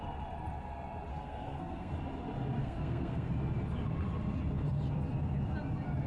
Szewska, Kraków, Poland - (331) Manifa
Recording of passing Manifa on International Women's Day.
Recorded with Soundman OKM on... iPhone (with some zoom adapter I guess...)
województwo małopolskie, Polska, March 2018